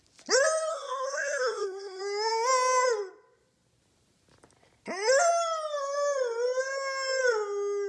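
Siberian husky howling: two long howls a couple of seconds apart. Each swoops up sharply at the start, then wavers up and down in pitch before trailing off.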